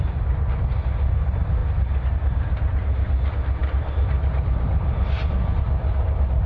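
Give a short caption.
Turbocharged EMD diesel engine of an SD40-2 locomotive working hard as it pulls a loaded grain train: a steady, deep rumble with a faint steady whine above it.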